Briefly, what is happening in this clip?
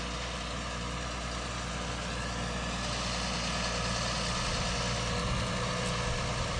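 Claas Arion 610 CIS tractor's six-cylinder diesel engine running steadily under load while pulling a plough through the soil.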